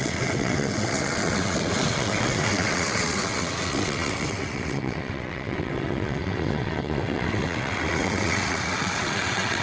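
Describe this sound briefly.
Freight cars of a mixed manifest train rolling past close by: boxcars, tank cars, covered hoppers and loaded bulkhead flatcars. Steel wheels on the rails make a steady, loud noise.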